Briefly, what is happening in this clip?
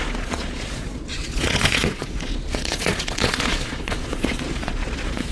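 Bare hands slowly crushing a cornstarch-topped block of BSN gym chalk.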